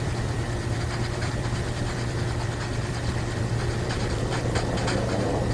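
Steady hiss and a low electrical hum, with a few faint ticks, from an unfiltered field recording played with no noise reduction applied.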